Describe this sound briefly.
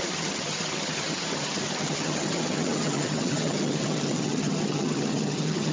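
Engines of a Porsche 911 Turbo S and two sport motorcycles in a highway roll race. They drone steadily at cruising speed.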